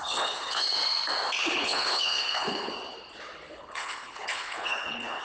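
A short table tennis rally: the ball clicks off the bats and the table several times in quick succession from about half a second to two and a half seconds in, then a few scattered bounces follow as the point ends.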